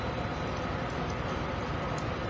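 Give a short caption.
Steady background rumble and hiss that does not change.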